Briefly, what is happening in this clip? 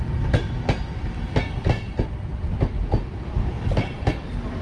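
PKP Intercity passenger coaches rolling past, their wheels clicking over rail joints in an uneven run of sharp clicks over a steady low rumble.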